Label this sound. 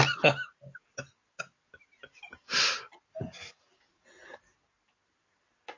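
plush toy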